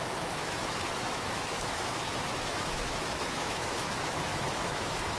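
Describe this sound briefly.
Heavy rain falling steadily in a dense, even hiss, with a few louder single drops that tick out now and then.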